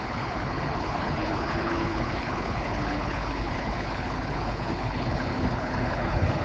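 Volvo FH460 tractor unit's 13-litre six-cylinder diesel idling steadily.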